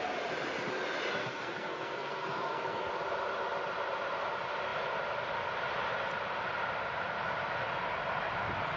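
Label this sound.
electric train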